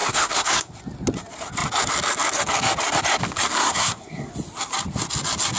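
A long blade sawing back and forth through a fresh, fibrous banana tree trunk: a rapid run of rasping strokes, with brief pauses about a second in and again just past four seconds.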